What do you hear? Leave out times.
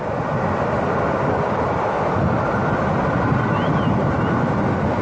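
Rhaetian Railway metre-gauge electric train, a locomotive hauling coaches, approaching.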